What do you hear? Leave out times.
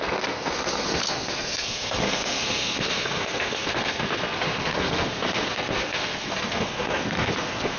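Fireworks going off.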